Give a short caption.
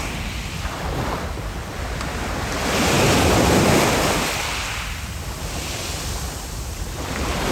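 Small sea waves breaking and washing up a fine pebble beach, the water hissing over the shingle.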